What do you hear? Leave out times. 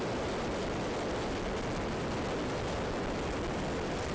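Steady, loud rush of wind and engine noise from riding a maxi-scooter at road speed, with wind buffeting the microphone; it holds constant throughout with no changes in pitch.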